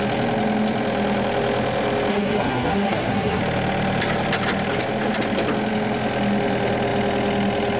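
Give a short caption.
Yanmar hydraulic excavator's diesel engine running steadily while its arm works, with steady hum tones that shift as the load changes.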